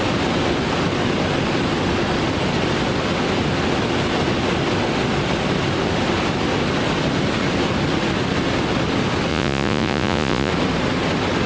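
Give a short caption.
Cabin noise of a BMW E39 530i at its top speed of about 250 km/h: a steady, loud rush of wind and road noise over the 3.0-litre straight-six running near 6,000 rpm.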